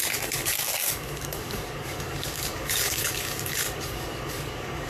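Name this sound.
card pack wrapper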